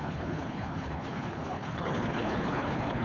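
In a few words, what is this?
truck engine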